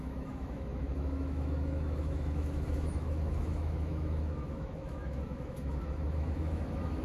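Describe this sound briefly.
Mercedes-Benz O405NH city bus heard from inside the cabin while driving: a steady low engine drone with road noise.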